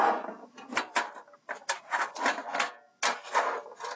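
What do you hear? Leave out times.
Cellophane shrink wrap on a cardboard hobby box of trading cards being slit with a hobby knife and peeled off, crinkling and crackling in irregular bursts, with the box and the tin inside it handled on a wooden desk.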